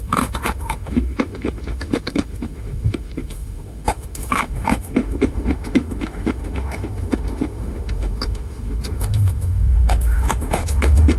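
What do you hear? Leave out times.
Close-up biting and chewing of a block of white chalk: repeated sharp crunches scattered throughout.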